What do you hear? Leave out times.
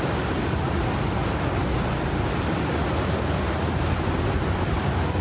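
Loud, steady rushing of the Niagara River's whitewater rapids near the falls, an even, unbroken wash of water noise.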